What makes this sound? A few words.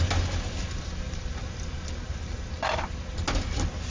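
deep frying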